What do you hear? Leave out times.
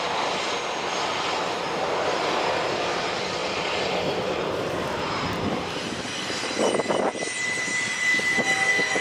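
Two double-stack freight trains rolling downgrade side by side: a steady rumble and clatter of wheels on rail.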